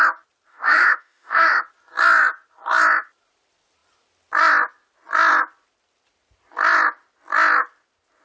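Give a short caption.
Large-billed crow calling.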